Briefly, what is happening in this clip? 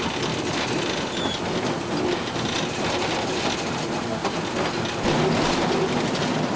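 Cab noise of a TY2 2-10-0 steam locomotive under way: a continuous rumble with wheels clattering over the rail joints.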